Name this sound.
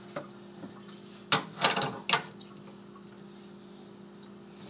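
espresso machine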